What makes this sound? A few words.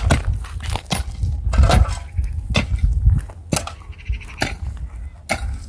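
clinking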